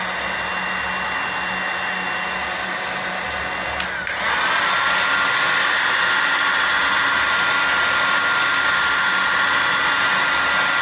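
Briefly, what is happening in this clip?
Handheld electric heat gun blowing hot air steadily with a fan whine, aimed at a sticker label to soften its adhesive for peeling.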